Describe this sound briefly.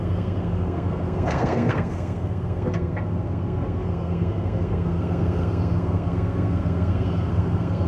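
Caterpillar hydraulic excavator's diesel engine running under load, a steady drone that grows louder as the boom and thumb work, with a few knocks and scrapes as a large rock is set down in the pond shallows.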